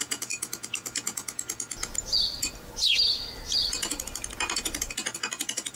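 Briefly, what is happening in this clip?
Chopsticks clicking rapidly against a glass bowl while beating two raw eggs, a quick run of light ticks. High, falling chirps sound over it several times.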